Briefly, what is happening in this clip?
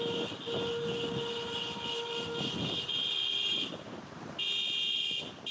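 Car horns honking.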